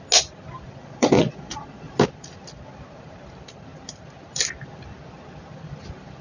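Hands handling bait ingredients and containers: about half a dozen short clicks and knocks, the loudest a dull knock about a second in.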